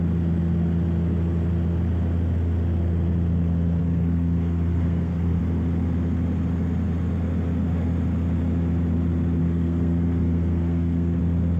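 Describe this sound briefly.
Cabin noise of a propeller airliner in flight: a loud, steady drone of the engines and propellers, a low hum with several steady tones above it.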